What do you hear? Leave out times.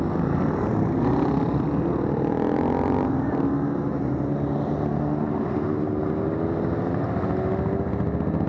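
A procession of motorcycles of mixed types (sport bikes, dirt bikes, scooters) passing close by one after another, many engines running at once. Their pitches keep rising and falling as each bike accelerates and goes past.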